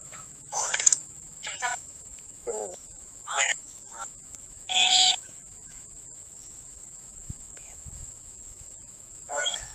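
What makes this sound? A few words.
spirit box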